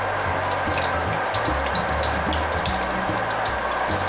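Battered rolls deep-frying in hot oil in a wok: a steady sizzle with many small, scattered crackles.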